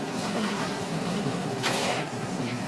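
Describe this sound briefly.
Busy food-stall background.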